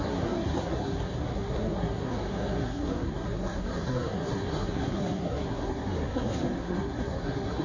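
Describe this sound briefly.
Freight cars of a passing BNSF train (covered hoppers, boxcars and tank cars) rolling by at steady speed: a continuous rumble of steel wheels on rail, with a few faint clicks.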